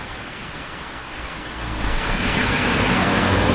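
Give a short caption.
Road traffic noise: a steady low rumble of car engines and tyres in dense, slow traffic.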